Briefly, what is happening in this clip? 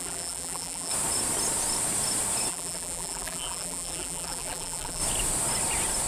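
Bush insects.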